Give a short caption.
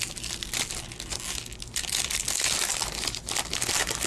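Foil wrappers of 2017 Panini Playoff Football card packs being torn open and crinkled by hand, in irregular bursts of crinkling.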